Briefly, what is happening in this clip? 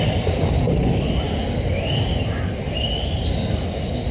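Electric RC touring cars racing on a carpet track: a thin high motor whine rises and falls as the cars accelerate and slow, over a steady low rumble.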